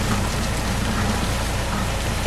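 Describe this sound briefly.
A compact tractor's engine running steadily, powering a PTO skidding winch.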